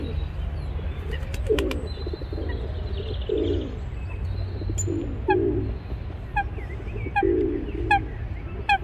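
Feral pigeons cooing, low calls repeated every second or so. From about halfway through, another bird joins with a short high call repeated about every half second, over a steady low rumble.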